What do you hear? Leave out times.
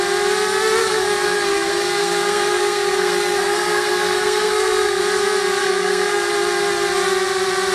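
Electric motor and propeller whine of an FPV model aircraft, heard through its onboard camera's microphone.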